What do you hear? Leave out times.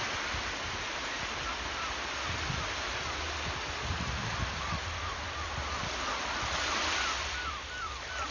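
Small sea waves lapping and washing over a sandy shore, with wind rumbling on the microphone.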